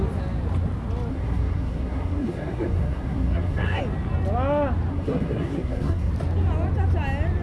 中澳海灘, Hsiao Liouciou Island - In the beach
In the beach
Zoom H2n MS +XY